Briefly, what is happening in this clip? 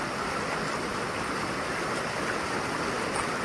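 Fast, rocky mountain river rushing steadily over boulders and through rapids.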